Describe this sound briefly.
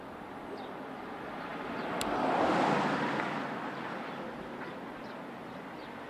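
Road traffic passing.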